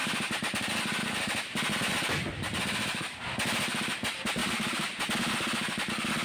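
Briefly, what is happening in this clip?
Loud, sustained automatic gunfire: machine guns firing long, rapid bursts with explosions among them during a live-fire infantry assault.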